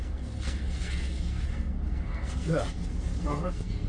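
Steady low drone of a passenger ferry's engines, heard from inside the ship, under faint background chatter; a man says a short word near the end.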